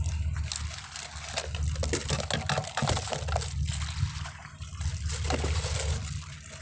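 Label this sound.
waves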